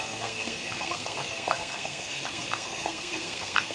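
Fish broth with fried tilapia at a rolling boil in a nonstick wok, bubbling faintly with many small irregular pops.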